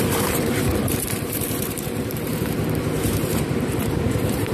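Tall grass and dry stalks rustling and crackling as they brush against the camera, with a few sharp ticks near the end and a steady low hum underneath.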